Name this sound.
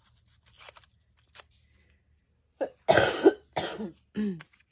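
cough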